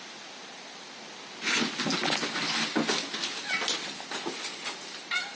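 A Russian blue cat and a West Highland white terrier scuffling, with scrabbling, sharp clicks and short cat cries starting a little under one and a half seconds in.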